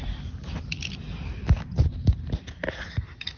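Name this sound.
handling noise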